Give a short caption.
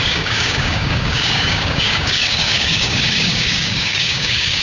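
Abrasive sanding-belt strip hissing against a wooden vase spinning on a lathe, with the lathe's motor humming underneath. The hiss cuts out briefly a few times.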